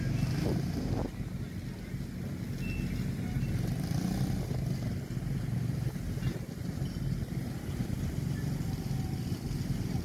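An engine running steadily at a low, even pitch.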